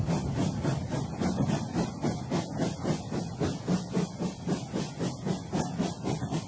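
Steam locomotive chuffing at a steady pace, about four exhaust beats a second, over a constant hiss of steam.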